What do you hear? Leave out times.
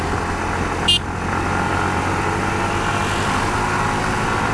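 Yamaha MT-15's 155 cc single-cylinder engine running on the move, its pitch rising and falling as the throttle and gears change. Short high horn beeps sound now and then.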